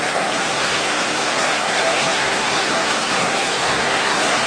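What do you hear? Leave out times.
Steady rushing noise of running water, even throughout.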